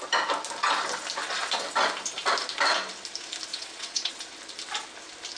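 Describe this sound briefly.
An egg frying in hot oil in a wok.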